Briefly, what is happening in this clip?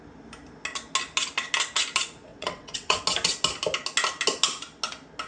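A metal spoon scraping and clinking against a blender's blade assembly and a glass bowl as chimichurri sauce is cleared off the blade.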